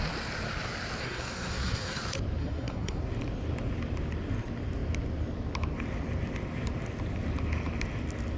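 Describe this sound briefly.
Wind rumbling on an action camera's microphone.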